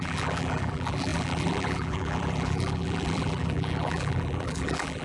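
Waves washing on the shore over a steady low hum, with cardboard packaging handled close by and one sharp click about four and a half seconds in.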